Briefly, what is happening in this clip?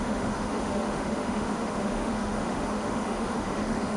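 Steady in-cabin running noise of a Daihatsu Rocky 4WD with its 1.0-litre turbo engine, driving on a snow-covered road: engine and tyre noise blended into an even low hum.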